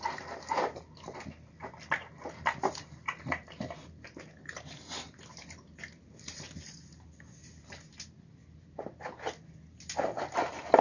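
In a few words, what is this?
dog eating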